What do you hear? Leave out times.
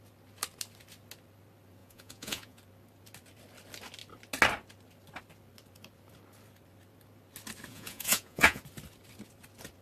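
A serrated knife cutting open the taped edge of a cardboard mailer, heard as scattered short scrapes, rips and crinkles of cardboard, tape and paper.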